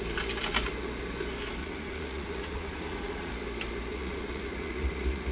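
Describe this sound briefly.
Bobcat 418 mini excavator's diesel engine running steadily while the machine tracks along a dirt trail, with occasional short clanks and rattles.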